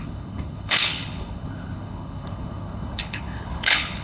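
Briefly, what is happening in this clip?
Loose mild-steel sheet-metal brake duct pieces clanking against each other as they are handled.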